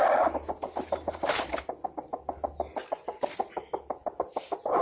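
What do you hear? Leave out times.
Broody hen sitting on eggs, clucking in a rapid, continuous run of short low clucks.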